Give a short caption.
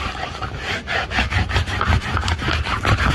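Quick back-and-forth rubbing strokes by hand on a rigid inflatable boat's PVC/Hypalon fabric, preparing the surface for glue.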